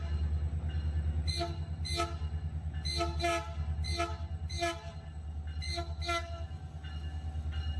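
Metrolink MP36 diesel locomotive sounding its horn in a rapid series of short taps, many in quick pairs, over the steady low rumble of its diesel engine as it approaches and passes.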